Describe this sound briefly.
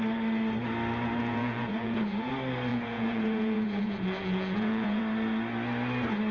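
Renault Clio 3 rally car's four-cylinder engine heard from inside the cabin, pulling hard through the gears with a sharp drop in revs at each upshift.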